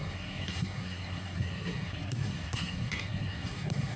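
A soccer ball being struck and caught in goalkeeper training: several sharp, irregularly spaced thuds, the loudest a little past halfway and near the end, over a steady outdoor background.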